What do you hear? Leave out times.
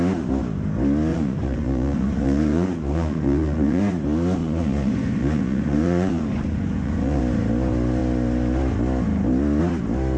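Dirt bike engine under hard riding, its pitch rising and falling over and over as the throttle is opened and closed.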